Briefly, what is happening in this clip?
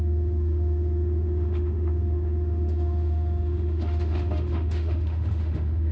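Diesel engine of a mid-size Kobelco excavator running steadily under load, heard from inside the cab.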